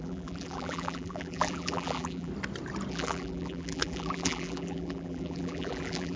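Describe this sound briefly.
Wet gill net being hauled by hand into a small fishing boat: irregular splashes, drips and scrapes of mesh and water against the hull.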